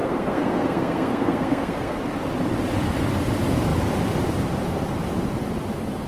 達仁鄉南田海岸, Taitung County - Sound of the waves
Close to the wave, Rolling stones
Zoom H2n MS+XY
Taitung County, Daren Township, 台26線